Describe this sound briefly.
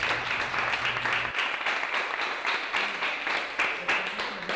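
A small group of people clapping, a dense, irregular patter of hand claps.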